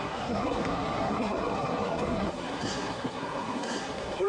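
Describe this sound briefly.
Narrow-gauge Weißeritztalbahn steam train running steadily, with wheel-on-rail rumble and clatter.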